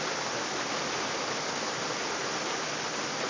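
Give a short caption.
Steady rain falling on wet pavement: an even, unbroken hiss.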